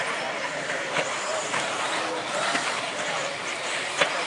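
Electric 4WD RC off-road buggies racing on a dirt track: motor whine and tyres on dirt, with a sharp knock about four seconds in.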